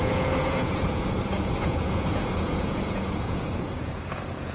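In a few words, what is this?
truck engine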